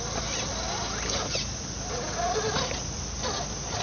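Gen 8 RC rock crawler's electric motor and gear train whining faintly in short throttle bursts as it crawls over rocks. Each burst rises and falls in pitch, several in a row, over a steady high hiss.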